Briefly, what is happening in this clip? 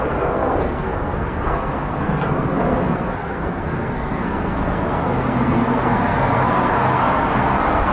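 Road traffic on a city street: motor vehicles driving past.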